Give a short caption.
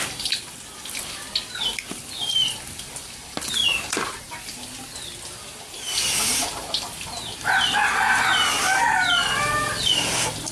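Chickens calling.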